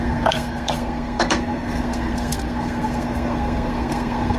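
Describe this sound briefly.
Pork stew simmering and bubbling in a pot.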